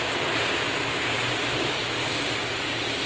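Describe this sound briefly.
Steady rush of sea water and wind, heard aboard a ship under way, with a faint low steady hum beneath.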